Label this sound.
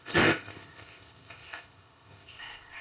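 dog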